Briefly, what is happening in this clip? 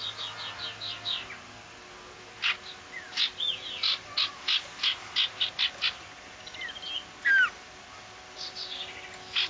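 Male common iora (cipoh) singing.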